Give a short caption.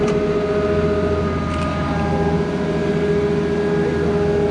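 Diesel earthmoving machine running steadily.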